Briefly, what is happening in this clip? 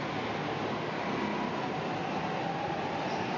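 Go-karts lapping an indoor track: a steady, loud mix of kart motors and tyre noise, with a whine that slowly rises and falls in pitch.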